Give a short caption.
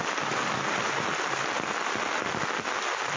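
Heavy rain falling onto a flooded street, a steady hiss of drops hitting standing water.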